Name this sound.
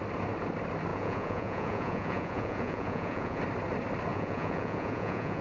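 aircraft engine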